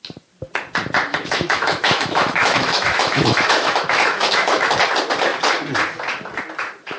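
Audience applauding. The clapping starts after a moment of near silence about half a second in, then thins and dies away near the end.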